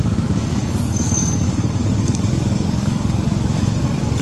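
Steady low rumble of road traffic, with a brief high thin tone about a second in.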